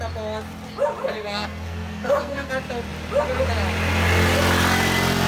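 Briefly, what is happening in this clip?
A motor vehicle engine running close by.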